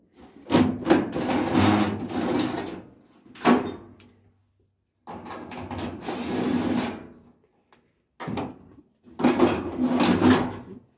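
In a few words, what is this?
cordless drill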